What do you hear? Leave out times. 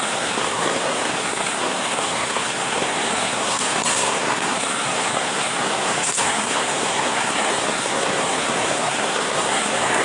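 Steady rain hissing.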